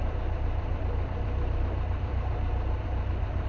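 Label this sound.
aircraft engine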